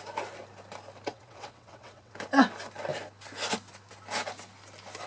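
Cardstock rustling and scraping as a large handmade card box is handled and pushed gently into its base, with a few light clicks.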